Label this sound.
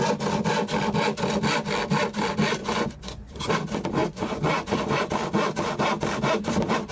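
handsaw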